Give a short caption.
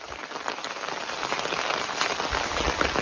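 Rain pattering on an umbrella held just overhead.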